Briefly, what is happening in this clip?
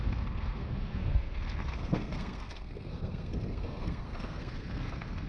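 Steady rush of wind buffeting the microphone of a mountain biker riding a trail at speed, with an uneven low rumble from the ride over the ground.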